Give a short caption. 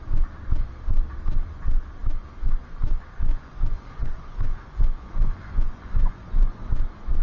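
A jogger's footfalls, with the body-worn camera jolting at each stride.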